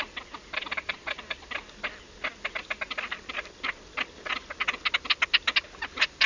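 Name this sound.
splashing water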